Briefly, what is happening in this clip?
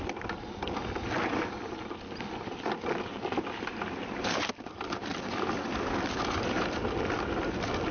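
Downhill mountain bike ridden down a dirt trail, heard from a camera mounted on its fork.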